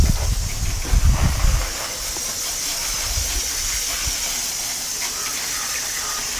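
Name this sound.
garden hose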